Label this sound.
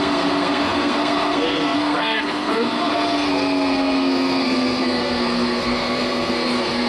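meat grinder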